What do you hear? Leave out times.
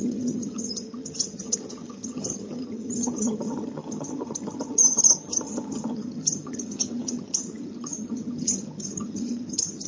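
A flock of American bushtits giving many short, high, thin contact calls, scattered irregularly and sometimes in quick clusters, over a faint low steady rumble.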